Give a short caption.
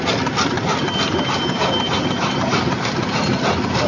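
Die-cutting machine running in production, feeding paper through its roller and onto its output conveyor: a steady, fast, even mechanical clatter.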